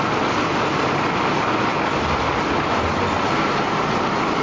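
A Jagenberg folder-gluer running, its transport belts and rollers carrying cartons through in a straight-line gluing test, makes a loud, steady mechanical noise.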